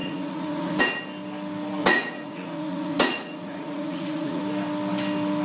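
A sledgehammer strikes red-hot iron on a blacksmith's anvil in three heavy blows about a second apart, each with a short metallic ring, then the blows stop. A steady hum runs underneath.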